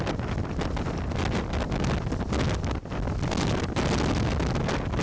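Strong storm wind buffeting the microphone in gusts, over heavy surf breaking on rocky cliffs.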